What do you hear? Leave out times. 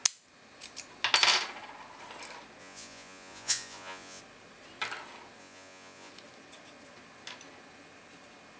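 Lock picks working in the cross-shaped keyway of a 30 mm cruciform-key padlock, with the padlock handled in the fingers.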